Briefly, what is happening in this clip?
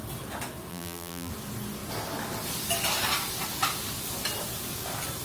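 Okonomiyaki sizzling on a hot iron teppan griddle, with a metal spatula now and then clicking and scraping on the plate.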